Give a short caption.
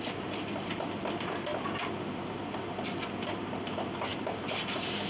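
Light, irregular clicks and taps of hand work at a woodworking bench.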